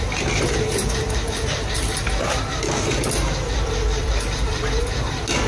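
Perforated steel ladle clinking and scraping against a wire-mesh strainer and a steel kadai while freshly fried peanuts are stirred and drained of oil: a handful of sharp metallic clinks, irregularly spaced, over a steady low hum.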